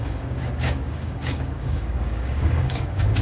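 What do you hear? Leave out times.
Scissors cutting a paper sewing pattern: a few faint, separate snips as a piece is trimmed away to round off the point of the dart.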